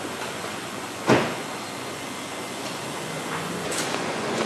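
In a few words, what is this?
car door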